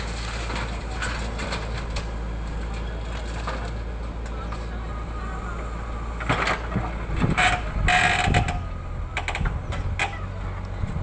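Diesel engine of a JCB 3DX backhoe loader running steadily as the backhoe arm digs and dumps soil. About six and a half to eight and a half seconds in come the loudest sounds: metallic clanks and a short creaking squeal from the boom and bucket.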